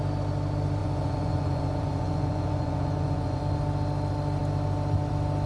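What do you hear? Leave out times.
Combine harvester's diesel engine running steadily at high speed with a high-pitched whine.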